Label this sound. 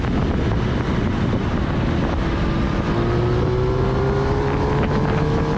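motorcycle engine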